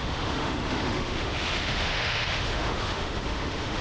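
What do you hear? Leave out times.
Wind buffeting the microphone of a snowboarder riding downhill.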